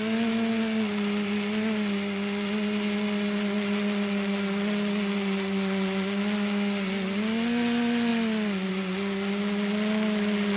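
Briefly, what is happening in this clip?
Electric multicopter's motors and propellers running with a steady droning whine, the pitch rising and falling a little as the throttle changes.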